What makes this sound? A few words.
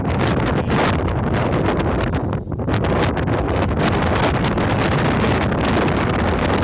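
wind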